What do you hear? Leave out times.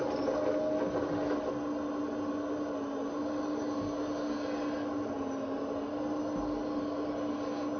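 Magom 330D RC hydraulic excavator running: the Servonaut SMB sound module's simulated diesel engine plays through the model's speaker over the steady hum of its hydraulic pump as the boom and upper structure work.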